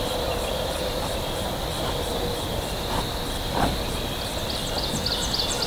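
Outdoor rural ambience: a steady hiss with faint, evenly repeating high chirps, two light knocks around the middle, and a quick run of high falling chirps about four seconds in.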